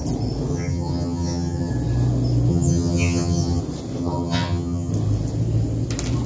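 A few light clicks and knocks from the small metal parts of a motorcycle starter motor being handled, over a low steady hum, with faint high chirps.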